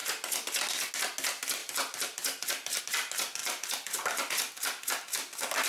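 Tarot deck being shuffled in the hands, the cards giving a fast, uneven run of sharp clicks, several a second, without a break.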